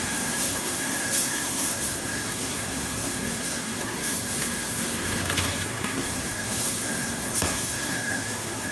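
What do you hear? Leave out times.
Large CO2 laser cutting machine running, its fans giving a steady rushing noise with a thin steady whine and a low hum.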